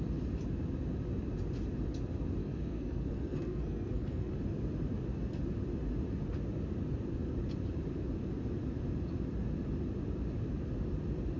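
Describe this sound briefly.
Airliner cabin noise in flight: a steady, unchanging rush of engine and airflow noise, heaviest in the low range.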